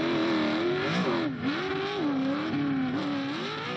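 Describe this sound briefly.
Racing engine revving up and down repeatedly.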